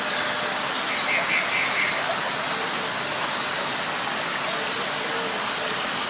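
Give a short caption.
Small birds singing.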